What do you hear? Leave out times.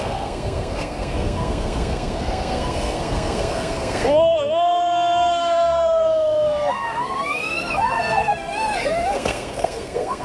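Surf washing and foaming around the camera, with wind on the microphone.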